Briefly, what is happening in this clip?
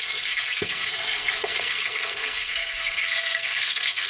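Steady sizzling hiss of chicken legs and pork hot-smoking on wire grates in a wood-fired smokehouse, with a few light clicks as tongs and a fork handle the meat.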